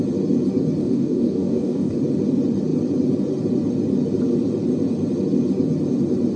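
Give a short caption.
Steady low-pitched rumbling noise, unchanging in level, with no voices or distinct events.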